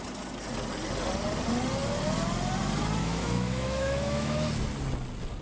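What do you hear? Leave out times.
1924 Bullnose Morris Cowley's four-cylinder side-valve engine running on the move, with wind and road noise in the open car.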